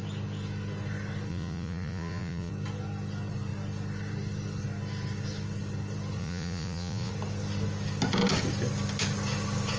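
Hot air rework gun blowing steadily with a low hum while desoldering a small regulator IC from a receiver circuit board. A couple of sharp knocks come about eight seconds in.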